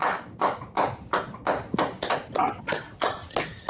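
Hand clapping in applause, a steady run of about three claps a second.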